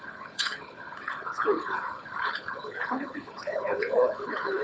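Crowd of onlookers murmuring and talking over one another, no single voice standing out, with one sharp click about half a second in.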